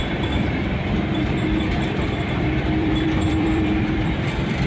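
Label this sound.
vehicle horn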